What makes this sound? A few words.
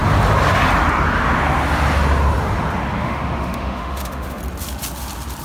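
car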